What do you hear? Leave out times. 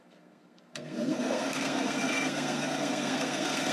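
A few short knocks and clatters of handling.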